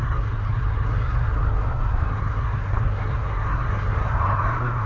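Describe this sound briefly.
Steady low rumble of a car heard from inside its cabin as it creeps forward in slow traffic, with no sharp events.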